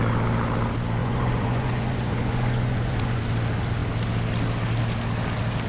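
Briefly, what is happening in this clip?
A boat's motor running with a steady low hum over a constant rushing of water and wind as the boat moves along the river.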